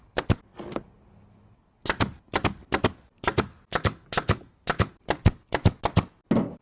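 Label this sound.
staple gun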